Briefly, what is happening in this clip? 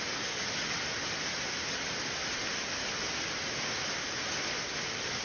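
Steady rain falling through tree leaves: an even, unbroken hiss that holds level throughout.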